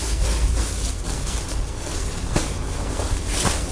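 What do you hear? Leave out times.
Fabric rubbing and rustling against the phone's microphone as the cloth is held up to the lens: an irregular crackly rustle over a low rumble of handling noise.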